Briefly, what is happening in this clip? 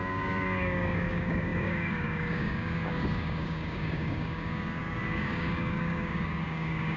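Snowmobile engine running under load through deep powder snow, its note rising and falling several times as the throttle changes.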